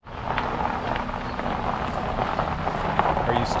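Steady outdoor background noise with a low rumble beginning just after the start, and a brief spoken question, "Stoked?", near the end.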